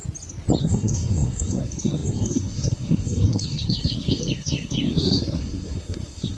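Small birds chirping in short high calls, with a quick run of chirps about three and a half to four and a half seconds in. Underneath is a louder, uneven low rumble on the microphone.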